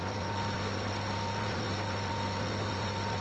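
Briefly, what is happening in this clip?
Metal lathe running, its tool cutting a small cast iron casting held in the three-jaw chuck: a steady motor and gear hum with a constant hiss of cutting.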